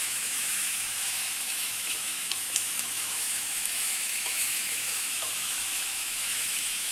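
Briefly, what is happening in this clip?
Diced lamb and sliced onions sizzling steadily in olive oil in a frying pan over above-medium heat, stirred with a wooden spatula.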